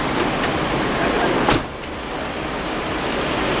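A van's sliding door shutting with one sharp thud a little under halfway through, over steady vehicle and street noise.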